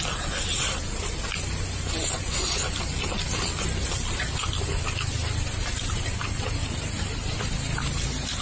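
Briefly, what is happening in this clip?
Close-up eating sounds of someone eating rice by hand: chewing and lip-smacking, with scattered soft clicks over a low steady rumble.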